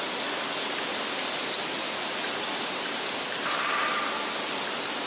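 Open-air countryside ambience: a steady soft rustling hiss with a few faint, short high chirps scattered through it, swelling briefly about four seconds in.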